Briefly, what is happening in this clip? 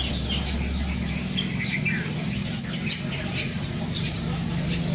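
Small birds chirping.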